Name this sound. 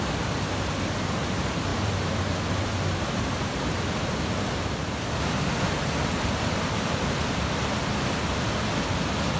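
rushing water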